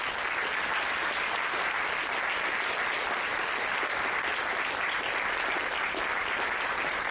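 Audience breaking into loud, steady applause at the end of a talk.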